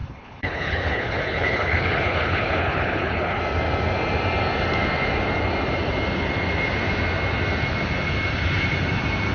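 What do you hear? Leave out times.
Airliner's engines running loud and close.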